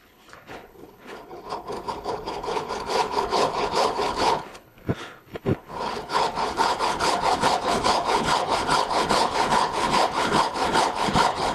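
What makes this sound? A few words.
bow saw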